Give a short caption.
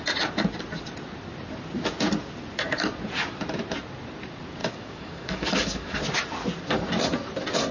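Rear bicycle wheel spinning freely.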